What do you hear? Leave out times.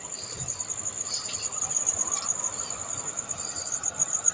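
An insect trilling steadily on a high, rapidly pulsing note, with a few faint clicks from parts being handled on an engine cylinder head.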